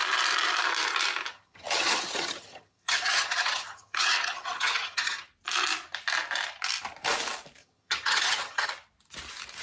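Small metal charms pouring out of a zippered pouch and clattering onto a wooden tray, in about eight short bursts of jingling with brief pauses between.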